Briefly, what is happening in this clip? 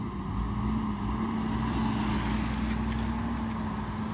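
Heavy diesel truck engine running while driving.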